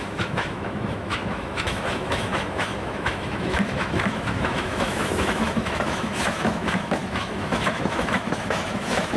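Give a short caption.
EG2Tv 'Ivolga' electric multiple unit pulling out and passing close by. Its wheels click over rail joints, the clicks coming faster as it gathers speed, over a steady rumble of the train's running gear.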